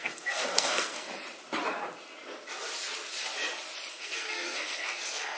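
Plastic wrapping rustling and crinkling, with a few light knocks of things being handled in a plastic storage tote.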